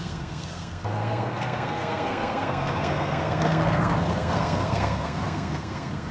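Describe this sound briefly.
Tracked amphibious assault vehicles running on a beach and into the surf: engine and track noise mixed with splashing water. The sound shifts abruptly a few times as shots change.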